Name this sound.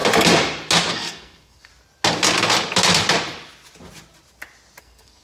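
tools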